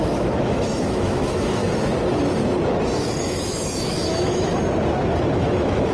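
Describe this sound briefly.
Freight train of autorack cars rolling steadily past, with continuous rumble and the clatter of wheels on the rails.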